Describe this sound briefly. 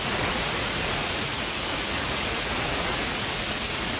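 Steady, loud rushing hiss of airflow over a camera mounted outside a high-wing light aircraft in flight. It is an even hiss, brightest at the top end, with no engine note coming through.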